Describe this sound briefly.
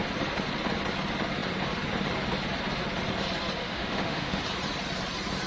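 Home-built circular saw bench, belt-driven by a stationary engine, running steadily while the blade rips a coconut-wood plank. The high cutting hiss dips briefly a few times over the steady engine hum.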